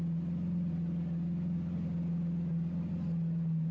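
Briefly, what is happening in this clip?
Lamborghini Aventador V12 running steadily at low revs.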